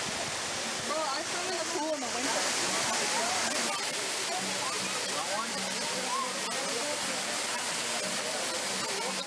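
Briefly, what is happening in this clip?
Waterfall pouring into a rock pool close by: a steady, unbroken rush of falling water, with people's voices chattering over it.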